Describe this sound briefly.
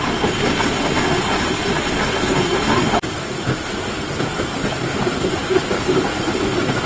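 Portable butane gas stove burner running steadily under an aluminium pot of coconut juice as it heats, with a few faint ticks from the pot.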